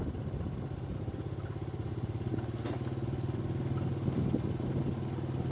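A small motorbike engine running steadily at low, even revs as it rides along a street.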